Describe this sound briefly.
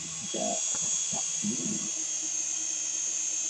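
Small indoor remote-control toy helicopter in flight: its electric motor and rotors make a steady high-pitched whine over a low hum.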